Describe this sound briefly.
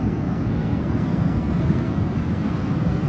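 Distant rolling thunder.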